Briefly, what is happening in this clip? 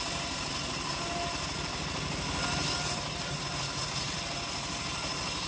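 Homemade engine-driven bandsaw sawmill running steadily, its engine and band drive humming with many steady tones.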